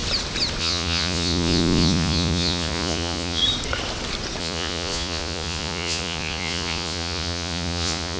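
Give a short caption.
Small birds chirping in quick runs of high, falling notes.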